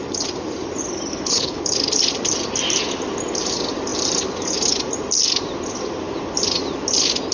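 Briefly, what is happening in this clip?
Long-tailed tits calling: a steady stream of short, thin, high-pitched calls in quick succession, over a steady low background hiss.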